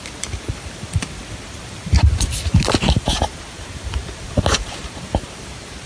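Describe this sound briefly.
Scratching and clicking from a pen tip rubbed on the skin between the toes, close to the microphone: a few faint clicks.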